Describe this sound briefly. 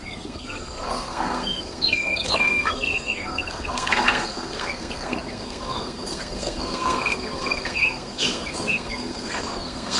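Steady high insect drone, like crickets, with scattered bird chirps, broken by frequent short knocks and clicks of things being handled, which are the loudest sounds.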